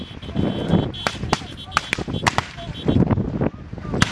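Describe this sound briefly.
Sustained automatic gunfire in a firefight.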